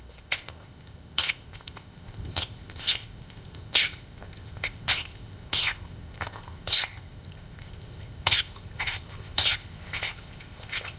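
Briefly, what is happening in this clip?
Metal spoon clinking and scraping against a ceramic plate while it stirs raw chicken pieces in seasoning.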